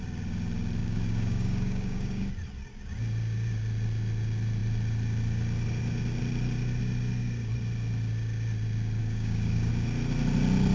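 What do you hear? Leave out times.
Suzuki SV V-twin motorcycle engine running under way, its note rising and falling through the bends.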